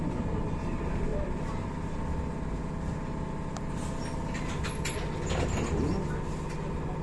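Cabin noise inside a BKM 321 trolleybus: a steady low rumble with a constant whine from the electric drive. A few light clicks and rattles come about three and a half to four and a half seconds in.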